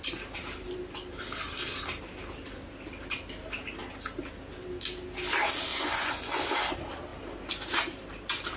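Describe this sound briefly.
Eating with the fingers from a large bowl: irregular small clicks and taps of hands and food against the bowl.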